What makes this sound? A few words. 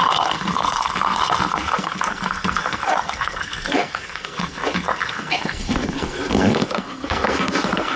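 pouring liquid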